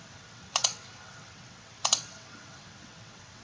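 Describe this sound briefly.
Computer mouse clicking.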